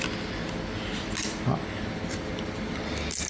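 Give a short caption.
Trading cards being slid and flicked through by hand: short, sharp scrapes of card stock against card stock.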